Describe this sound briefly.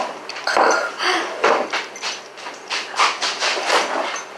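Forks clinking and scraping against bowls during eating, in many scattered sharp clatters, with short bits of voice between them.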